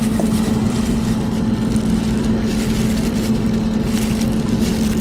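Steady low hum under a faint even hiss: background room noise with no distinct handling sounds.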